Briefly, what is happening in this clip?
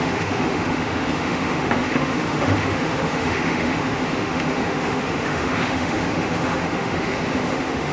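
Mash and chana dal simmering in a pan of masala, a steady bubbling hiss, with a spatula stirring it and clicking against the pan now and then.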